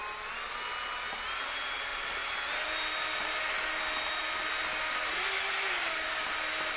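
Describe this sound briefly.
Cordless drill turning a mixing whisk through smoothing paste and water in a plastic tub. The motor whine starts at once and climbs in pitch in a few steps as the trigger is squeezed further.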